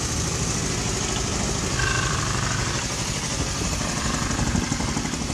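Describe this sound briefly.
Engine of a small wooden river boat running underway, a steady low drone whose pitch shifts up and down a few times as the engine speed changes.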